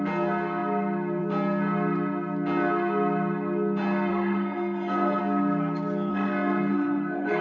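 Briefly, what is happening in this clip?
Cast-steel church bells from the Bochumer Verein (1921) swinging and ringing together, the d¹ and f¹ of a diminished-triad peal.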